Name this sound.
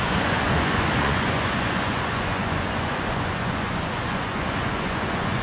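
waves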